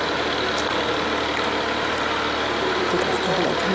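A steady low rumble with hiss, with a few faint clicks and a faint voice near the end.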